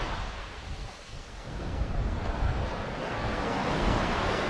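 Wind buffeting the microphone in uneven gusts over small waves washing onto a sandy shore, with a brief lull about a second in.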